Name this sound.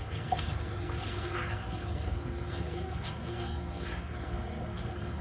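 rustling grass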